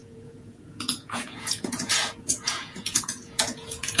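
Computer keyboard typing: quick, irregular keystroke clicks starting about a second in.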